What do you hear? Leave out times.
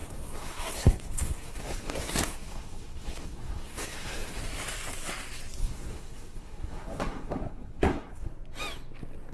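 Packaging on a boxed board-game expansion being torn open and handled: uneven tearing, crinkling and rustling.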